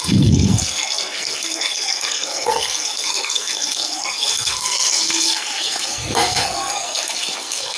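Chicken pieces shallow-frying in hot oil in a nonstick kadai on medium flame: a steady sizzle, with a few dull low thumps about half a second in and again near the end.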